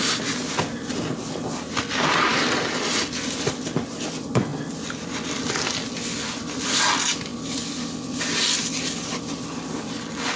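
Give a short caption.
Soapy wet sponges being squeezed and worked, the suds squelching and crackling in repeated swells, with a couple of sharp clicks.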